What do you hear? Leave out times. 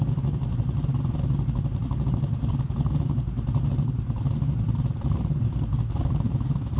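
LS3 V8 running through a custom dual 3-inch stainless steel exhaust with a homemade X-pipe and resonators, idling steadily and deeply.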